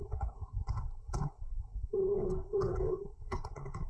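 Double-ring ringback tone of an outgoing phone call, ringing unanswered: a pair of short beeps with a brief gap between them, the pair recurring every few seconds. Computer keyboard typing and mouse clicks sound over it.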